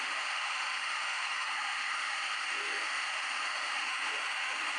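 Loud steady hiss with a faint man's voice speaking beneath it.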